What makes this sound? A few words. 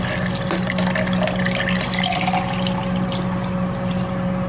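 liquid pouring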